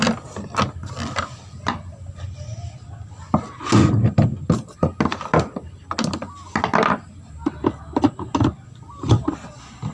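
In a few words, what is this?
washing machine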